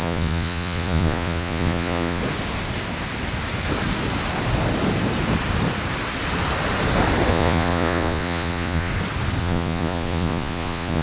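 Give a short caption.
Ocean surf breaking and washing on the beach, under heavy wind buffeting the microphone with a low rumble.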